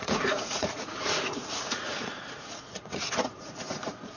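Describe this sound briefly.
A tightly taped package being opened by hand: tape and cardboard tearing and packing material rustling, with scattered sharp clicks and knocks.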